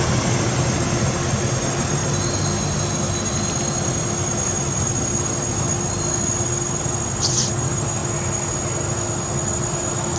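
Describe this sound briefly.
Insects trilling steadily at a high pitch over a low rumble of traffic.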